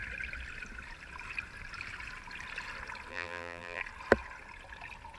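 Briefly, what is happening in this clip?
Muffled underwater water noise heard through a camera's waterproof housing: a steady hiss.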